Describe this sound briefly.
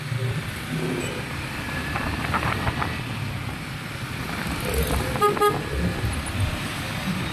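Riding noise of a Yamaha motorcycle on a wet road, a steady low engine and wind rumble as it picks up speed.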